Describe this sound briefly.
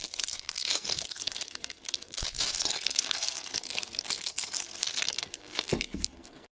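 Clear plastic wrapping crinkling and tearing as it is pulled off a small canvas, a dense run of crackles and snaps.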